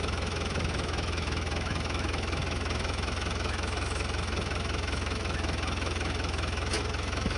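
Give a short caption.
Farm tractor engine running steadily at a low speed, heard close up from the hood.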